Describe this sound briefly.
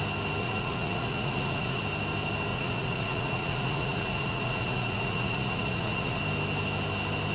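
Hoover Dynamic Next front-loading washing machine spinning its drum at a steady speed, most likely the 400 rpm final spin of a delicates programme. It makes a steady motor whine over a low hum, with no pauses or changes in speed.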